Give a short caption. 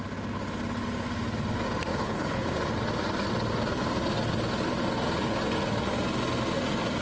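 Bawad long-tail mud motor driving a small boat under way, its engine running steadily.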